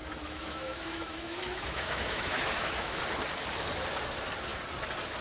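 Electric (Tesla-motor) Land Rover Defender driving over a rough woodland track, heard from inside the cab: a steady rush of tyre, track and wind noise with no engine sound, swelling a little about one and a half seconds in.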